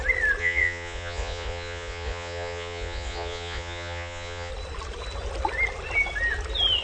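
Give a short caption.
Birds singing.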